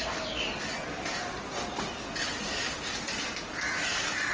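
Gritty scraping of a damp sand-and-cement mortar bed being smoothed and levelled by hand with a small flat block, with one sharp knock about two seconds in.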